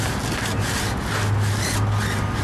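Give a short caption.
Stiff-bristled tire brush scrubbing a wet tire sidewall lathered with tire rubber cleaner, in quick repeated rough strokes.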